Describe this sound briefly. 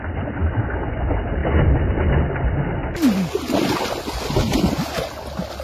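Shallow river water splashing and sloshing around someone wading and jabbing a bamboo fishing spear into it.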